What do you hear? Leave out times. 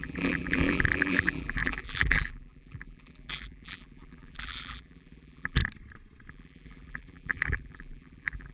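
Kawasaki KX450F single-cylinder four-stroke motocross engine running at a steady idle and revved up in several short bursts.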